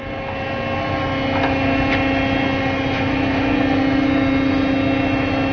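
Ship's deck machinery running steadily: a constant low hum with a clear drone, over a low rumble.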